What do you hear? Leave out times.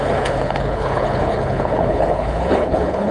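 A Land Rover Discovery off-roader driving through muddy water, its engine working under load while the tyres churn and splash water and mud.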